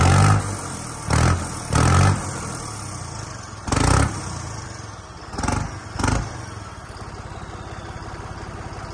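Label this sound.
tractor engine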